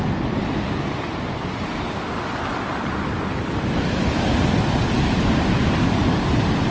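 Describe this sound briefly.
Sea surf breaking and washing foam over a pebble beach.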